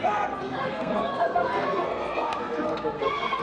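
Many children's voices chattering and calling out at once, several overlapping high-pitched shouts.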